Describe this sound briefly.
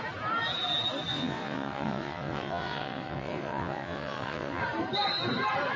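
Many voices talking at once across a large, echoing hall, with several short high-pitched tones heard over them.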